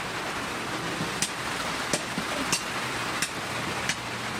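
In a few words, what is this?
axe chopping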